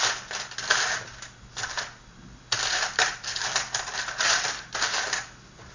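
Small plastic Robotis OLLO kit pieces clattering and clicking against each other as a hand rummages through the parts box, in quick irregular rattles with a short lull about two seconds in.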